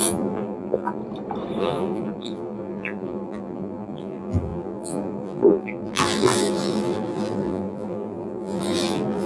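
Close-up wet chewing and squishing of a mouthful of fufu with okra soup eaten by hand, in short irregular bursts. About six seconds in, a sharp click and a brief crinkle come from the plastic wrap around the fufu as more is pinched off.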